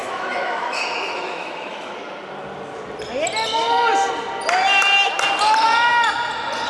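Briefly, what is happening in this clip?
Handball bouncing on a sports-hall floor among players' calls and shouts.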